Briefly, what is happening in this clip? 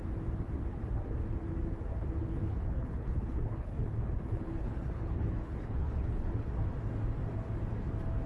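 Steady low rumble of a car driving: road and engine noise, with a faint hum that comes and goes.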